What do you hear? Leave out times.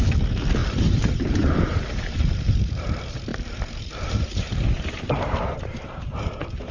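YT mountain bike descending a rough dirt trail: tyres rolling over dirt, roots and rocks with a steady rushing rumble, and the bike clattering sharply over bumps.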